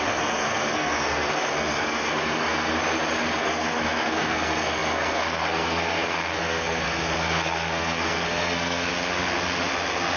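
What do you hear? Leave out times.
De Havilland Canada DHC-6 Twin Otter floatplane's two PT6A turboprop engines running at low power as it taxis in and sits at the dock.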